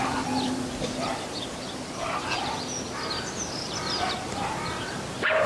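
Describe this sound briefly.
Pyrenean Sheepdog puppy barking at sheep.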